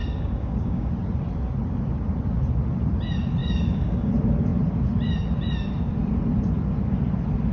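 A bird calling: one short, harsh, slightly falling call just after the start, then a pair about three seconds in and another pair about five seconds in. A steady low rumble runs underneath.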